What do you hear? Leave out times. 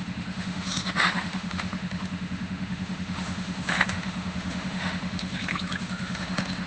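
An engine running steadily, a low hum with a quick even pulse, under a few brief drips and rustles as wet strips of banana flower are lifted from water and pressed by hand into gram flour in a steel pot.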